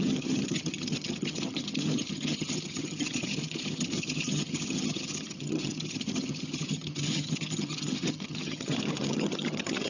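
Clear plastic sleeve around a fountain pen crinkled and rubbed against a microphone's mesh grille: close-up crinkly crackling and rustling, a steady stream of tiny crackles.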